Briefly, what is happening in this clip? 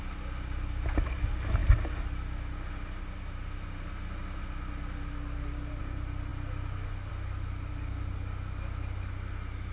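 Sportfishing boat's inboard engines running at a steady trolling speed, a low drone with water rushing in the wake.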